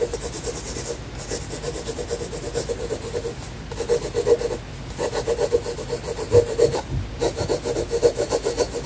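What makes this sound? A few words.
pencil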